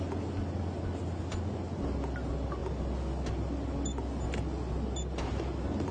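Steady low machinery rumble of a warehouse packing area, with scattered light clicks.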